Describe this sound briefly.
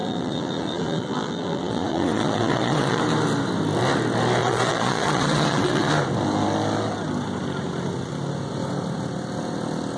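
Small motorcycle engines running in a moving group ride, heard from one of the bikes.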